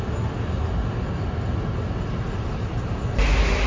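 Steady low rumble of a hybrid car heard from inside its cabin as it rolls slowly. A little before the end the sound changes abruptly to a louder hiss with a deeper rumble.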